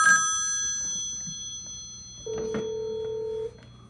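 Old telephone's electromechanical ringer striking its two brass gongs: a burst of ringing stops about half a second in and the bells ring out, with a short steady tone about three seconds in. The ringer is now wired across the line instead of for grounded ringing, so it rings a whole lot louder on a modern low-voltage line.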